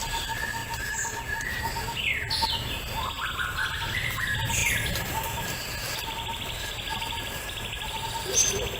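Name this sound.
birds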